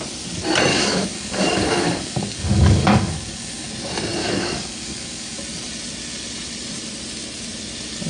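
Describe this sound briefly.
Asparagus and cherry tomatoes sizzling in a cast iron skillet.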